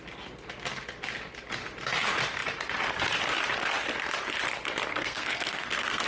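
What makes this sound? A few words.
plastic bag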